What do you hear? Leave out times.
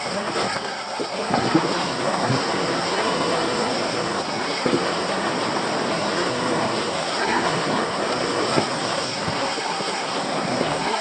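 River rapids.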